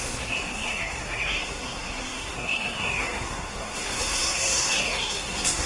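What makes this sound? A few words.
bird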